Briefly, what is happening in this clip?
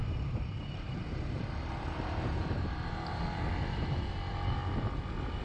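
Benelli BN 125's single-cylinder 125 cc engine running under way.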